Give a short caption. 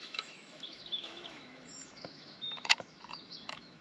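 Ring-pull tin cans being opened by hand: sharp metallic clicks as the pull tabs break the seals, and short scraping tears as the lids peel back, several times over.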